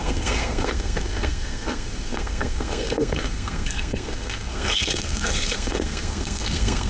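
A person chewing crispy-coated fried chicken close to a clip-on microphone, with scattered crunches and wet mouth clicks. A few sharper crunches come about three to five seconds in.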